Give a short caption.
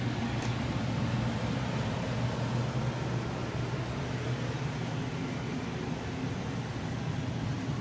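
2003 Bryant 80% gas furnace's blower running steadily in cooling mode: an even low hum with a light rush of air.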